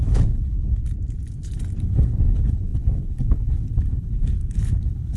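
Strong wind buffeting a tent: a steady low rumble with irregular flaps and knocks throughout.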